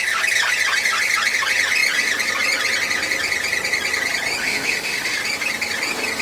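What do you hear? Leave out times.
Electric sheepskin ironing machine running, its heated roller turning steadily.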